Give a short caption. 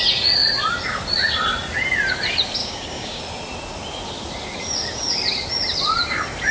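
Several small songbirds singing and calling over one another, a dense run of quick chirps and short falling whistles.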